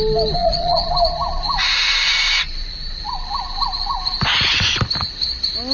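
Crickets chirring steadily in a high, pulsing trill. A low call rising in pitch is heard at the start and again near the end, a short warbling trill comes twice, and a brief burst of hiss comes about one and a half seconds in.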